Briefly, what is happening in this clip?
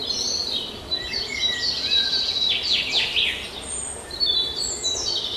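Birds singing.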